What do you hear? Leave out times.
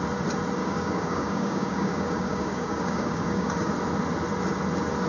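Steady mechanical hum.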